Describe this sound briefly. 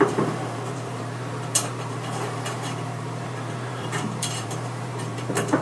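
Light, scattered clicks and taps of small parts being handled as pins are set into a tub grab bar's mounting rod.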